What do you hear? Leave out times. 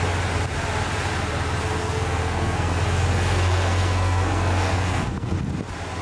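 Golf cart driving along, a steady low hum from its drive under a rushing noise of wind on the microphone.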